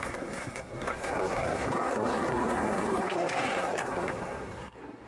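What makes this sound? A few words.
skateboard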